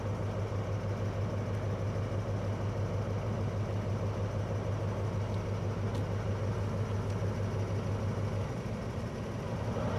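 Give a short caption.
Class 43 HST power car's MTU diesel engine idling with a steady low hum.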